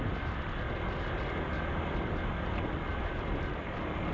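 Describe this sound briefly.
Motorcycle engine running at a steady cruise, mixed with wind rush and tyre noise on a gravel road.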